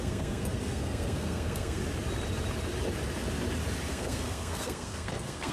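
Steady low rumble from inside a moving vehicle, easing off about four and a half seconds in, with a few light knocks around that point.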